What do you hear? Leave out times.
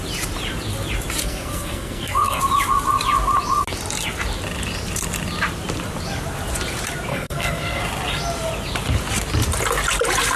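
A small knife peels a green vegetable in short scraping strokes.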